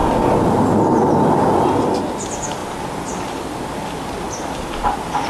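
A small bird gives short, high, thin chirps: three in quick succession about two seconds in, then single notes, with a few faint taps near the end. Underneath is a low, steady outdoor rumble that drops in level about two seconds in.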